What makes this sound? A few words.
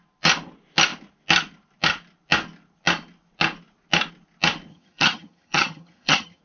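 hammer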